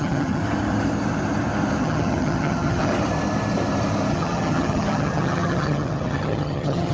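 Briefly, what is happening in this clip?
Caterpillar 120K motor grader's diesel engine running as the grader drives closer, growing steadily louder.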